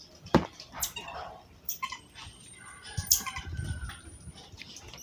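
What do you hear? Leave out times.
Marmosets calling with thin, very high whistles.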